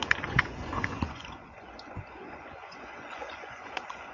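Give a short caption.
Sea water lapping and gurgling against rocks at the water's edge.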